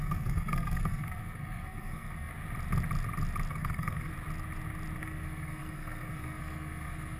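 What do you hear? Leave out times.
Wind buffeting an externally mounted camera over the steady low rumble of a vehicle driving along a road.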